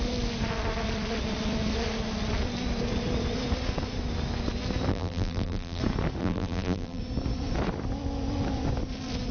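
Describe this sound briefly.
Multirotor drone's motors and propellers humming steadily, heard from the camera on board, the hum shifting in pitch now and then. Wind buffets the microphone.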